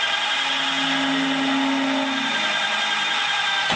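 Corded Magnum drill running a 7/8-inch TCT (carbide-tipped) hole saw through sheet steel: a loud, steady cutting whine. There is a sharp click near the end.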